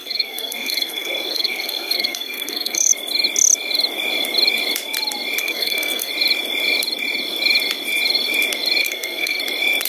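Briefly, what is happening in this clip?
Chorus of chirping insects: one steady high trill with chirps repeating at a quick, even rhythm, over a low even hiss.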